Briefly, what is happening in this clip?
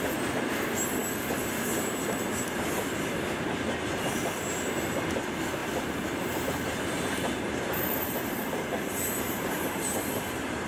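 Long freight train of open wagons and tank cars rolling past.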